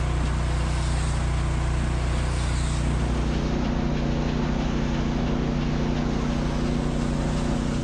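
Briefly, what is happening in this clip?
Engine and machinery of an inline bale wrapper running steadily while silage bales are wrapped into a plastic tube.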